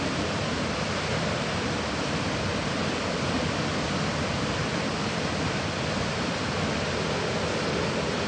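Waterfall on the Genesee River rushing steadily: an even, unchanging hiss of falling water at a constant level.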